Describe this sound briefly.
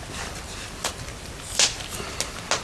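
Sharp, irregular clicks and knocks of small hard objects, about eight in all.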